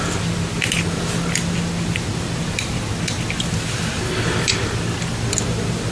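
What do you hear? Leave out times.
Stainless steel Parker Jotter mechanical pencil being clicked and handled.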